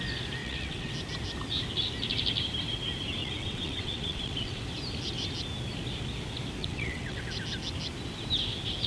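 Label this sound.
birds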